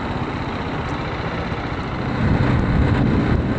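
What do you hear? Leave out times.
BMW G 310 GS's single-cylinder engine running under the rider at low speed, with road noise.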